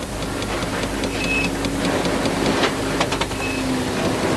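Steam threshing set at work, a traction engine belt-driving a threshing machine: a steady mechanical hum with light, irregular ticking and a short high squeak about every two seconds.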